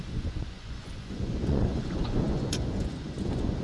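Wind buffeting the microphone: a low, uneven rush of noise, with one faint click about two-thirds of the way through.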